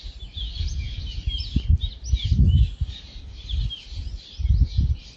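Birds chirping and singing in quick, overlapping phrases, with gusts of wind rumbling on the microphone.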